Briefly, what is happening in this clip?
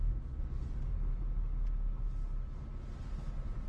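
Small car's engine and road rumble heard from inside the cabin as it drives slowly and pulls into a parking space.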